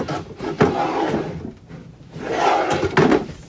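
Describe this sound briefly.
The drawer of an IKEA EKET cabinet being worked onto its runners at an angle: a string of knocks and clicks.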